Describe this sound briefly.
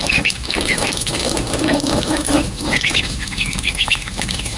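A group of ducklings peeping continuously while they dabble their bills in a bowl of water, with small splashes and slurps.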